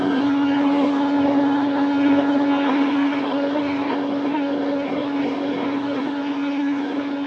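Loaded ore train rolling past, a steady hum over the running noise of the wagons, slowly fading.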